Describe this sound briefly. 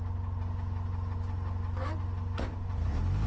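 An SUV's engine running steadily.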